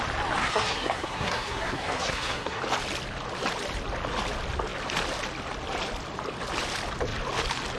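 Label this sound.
wind and water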